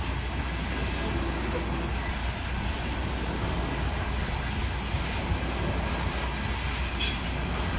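Freight train of coal cars rolling past at a distance: a steady rumble and rattle of wheels on rail. A brief sharp sound comes about seven seconds in, and a low thump near the end.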